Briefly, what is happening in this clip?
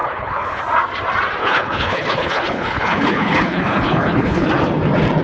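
Hawker jet aircraft's engine noise as it flies by in a display pass.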